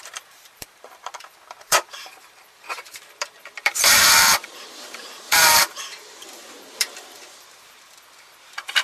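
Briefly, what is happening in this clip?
Hand-work noises from handling a screwdriver and a slim metal LED light fixture while fastening it up to a wooden ceiling joist: scattered clicks and small metallic rattles, with about half a dozen loud, short knocks.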